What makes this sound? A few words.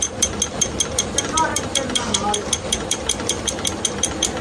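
lathe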